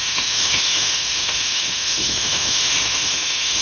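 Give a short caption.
Freshly washed thoothuvalai leaves sizzling in hot sesame oil in a kadai, a steady high hiss, with light scraping taps of a wooden spatula stirring them.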